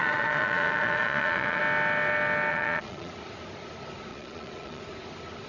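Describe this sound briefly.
Sabroe SAB 163 HF MK3 ammonia screw compressor running, driven by its 200 kW electric motor: a steady mechanical whine of several fixed tones.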